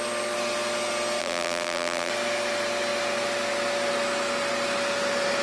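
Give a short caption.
RevAir reverse-air blow dryer running on low heat at suction (tension) level 4: a steady whooshing rush of air with a constant motor whine as it draws a section of hair into its wand.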